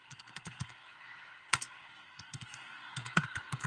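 Typing on a computer keyboard: a few scattered keystrokes, one louder stroke near the middle, then a quicker run of keys near the end.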